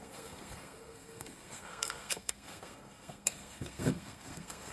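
Small metal parts clicking and clinking against each other, a handful of separate sharp clicks and one duller knock about four seconds in, as a metal bucking spike is fitted to a chainsaw body.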